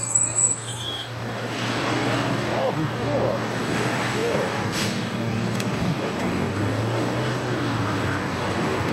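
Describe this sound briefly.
Street traffic heard from inside a Volkswagen car in slow city traffic: a steady low engine hum.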